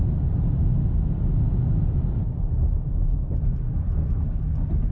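Car being driven at highway speed, heard from inside the cabin: a steady low rumble of road and engine noise, with a few faint light ticks in the second half.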